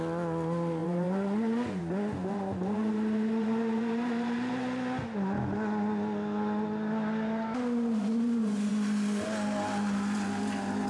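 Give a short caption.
Rally cars driven hard one after another on a loose dirt stage, engines revving high, with pitch dropping and climbing again through gear changes and lifts.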